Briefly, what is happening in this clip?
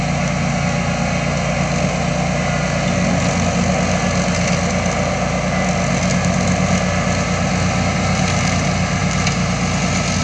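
Engine of a 24 hp 4x4 ride-on mower running steadily as the mower drives over rough grass.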